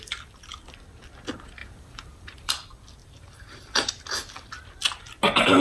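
Person eating: soft, wet chewing and lip smacks at irregular intervals. Near the end comes a short, falling voiced hum, the loudest sound.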